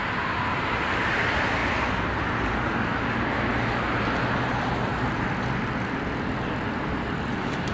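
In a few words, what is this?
traffic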